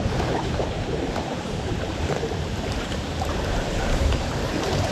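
Steady outdoor wind and water lapping against a fishing kayak, with a few faint clicks.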